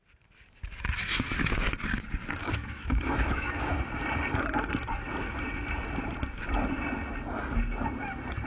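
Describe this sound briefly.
Outdoor camera sound: a low, uneven rumble of wind on the microphone.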